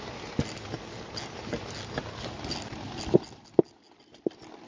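Socket ratchet and hex key turning a bolt on a rear shock mounting bracket: scattered sharp metal clicks and knocks at uneven intervals over a steady hiss that fades out about halfway through.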